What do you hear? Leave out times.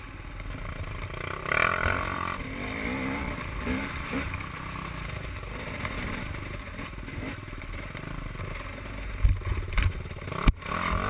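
A motor running steadily.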